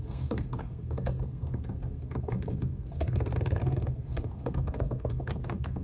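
Fingers typing on a MacBook Pro laptop keyboard: faint, irregular key clicks.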